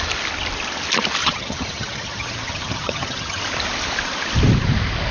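Shallow river flowing and trickling over stones, with a few sharp clicks of shoes stepping on rocks. About four and a half seconds in, a loud low rumble of wind on the microphone joins it.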